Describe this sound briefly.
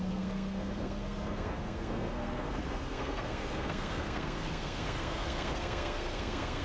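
Car engine at full throttle on an acceleration run.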